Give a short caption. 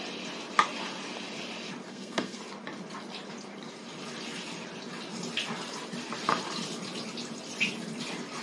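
A steady rushing hiss throughout, with a few light clicks of a metal spoon against a plastic plate as a toddler scoops food.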